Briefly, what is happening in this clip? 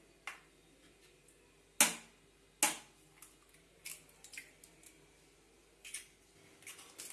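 Eggs rapped against the rim of a steel mixer-grinder jar to crack them open: sharp clicks, often in pairs, repeated egg after egg.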